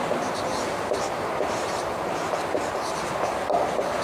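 Marker pen writing on a whiteboard: faint scratchy strokes with several short clicks, the loudest shortly before the end.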